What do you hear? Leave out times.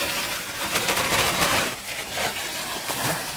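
Rice grain being worked in a round flat winnowing tray.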